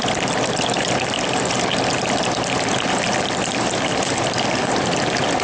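Water pouring steadily from the open end of a garden hose and splashing onto wet, muddy ground.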